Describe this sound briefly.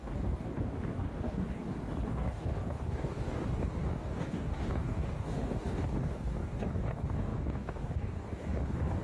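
Subway train running at speed: a loud, steady rush of wind on the microphone over the low rumble of the train on the rails, with frequent short clicks and clatter from the wheels and track.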